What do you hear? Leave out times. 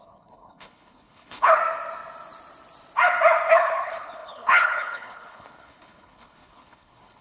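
West Siberian laikas bay-barking at a moose they have found and are holding.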